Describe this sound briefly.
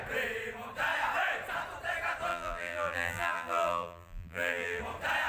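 A platoon of Brimob Gegana police officers shouting a yel-yel, a rhythmic military group chant and war cry in unison.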